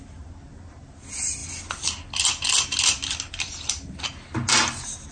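Metal-on-metal clicking and scraping as a spiral-cut monocore slides inside a solvent-trap tube, with a loud sharp clack about four and a half seconds in.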